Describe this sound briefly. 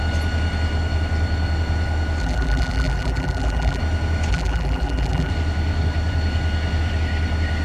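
Diesel freight locomotives running with a steady low engine rumble.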